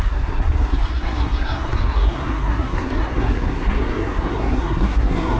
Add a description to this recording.
08:23 Brno, Lužánky, (remote microphone: AOM5024/ IQAudio/ RasPi2)